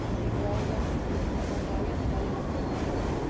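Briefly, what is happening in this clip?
Subway train running on the rails: a loud, steady rumble of wheels on track.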